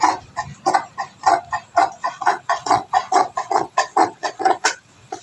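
Large tailor's scissors cutting through cloth in a steady run of short snips, about four a second, stopping shortly before the end.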